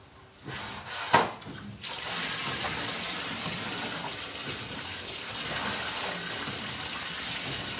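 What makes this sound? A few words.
water tap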